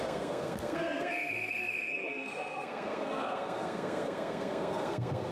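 A referee's whistle blows once, a single steady blast of about a second, stopping the wrestling action. Voices carry through a large echoing hall, with a dull thud on the mat twice.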